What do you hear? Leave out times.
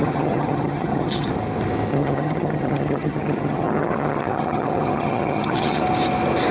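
A fishing boat's engine running steadily with a constant hum, mixed with wind noise on the microphone.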